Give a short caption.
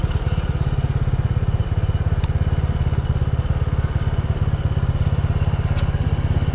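Rental motor scooter being ridden at low speed on rough concrete.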